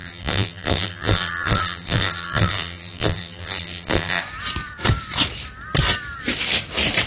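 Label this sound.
digging tool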